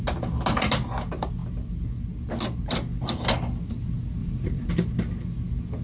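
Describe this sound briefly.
Scattered light clicks and taps from hands handling the parts of a Singer sewing machine while rethreading it after a bobbin change.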